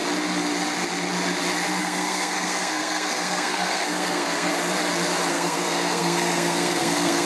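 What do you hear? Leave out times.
Hot rod semi truck's diesel engine at full power pulling a weight-transfer sled.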